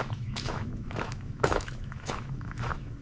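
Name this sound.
footsteps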